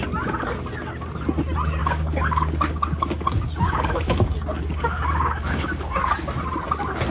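A pen of young turkeys and chickens calling with many short chirping clucks, joined by a couple of sharp knocks.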